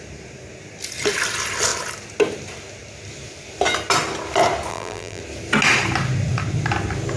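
Kitchen handling noises around a plastic blender jar: several sharp clinks and knocks of containers and utensils, with a brief rushing sound about a second in.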